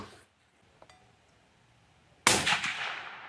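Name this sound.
rifle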